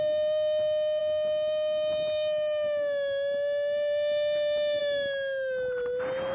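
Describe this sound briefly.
A man imitating a siren with his voice: one long held wail with a slight waver.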